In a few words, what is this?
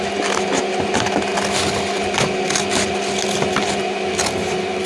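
scissors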